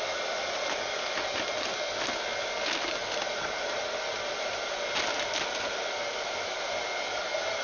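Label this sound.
plastic bag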